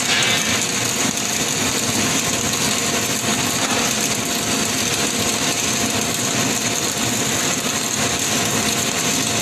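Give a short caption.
Robotic swing arc welding with a wire-fed torch, the arc running with a steady hiss as the robot weaves the torch back and forth along the weld. A faint steady tone runs beneath it.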